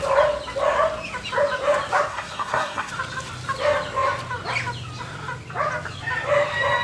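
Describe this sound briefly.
Chickens clucking in short repeated calls.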